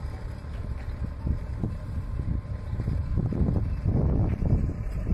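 Tractor engine running under load as it pulls a plough through hard dry soil, heard from a distance, with wind buffeting the microphone as an uneven low rumble.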